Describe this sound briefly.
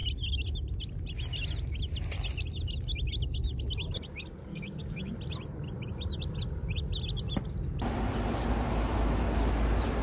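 A flock of young chicks peeping.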